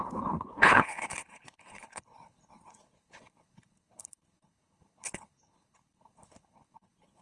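Nylon cast net being handled as fish are picked out of it: a dense crunchy rustle for the first second and a half, then faint scattered rustles and clicks, with one sharp tap about five seconds in.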